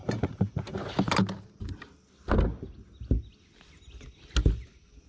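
Clattering knocks, then three separate heavy thumps on a bass boat's carpeted deck as the angler handles a freshly caught bass and shifts his feet.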